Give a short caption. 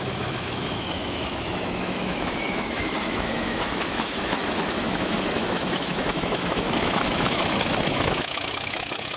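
Class 37 diesel-electric locomotive working under power.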